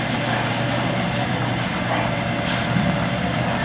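Steady low mechanical hum of running machinery, even in level with no starts or stops.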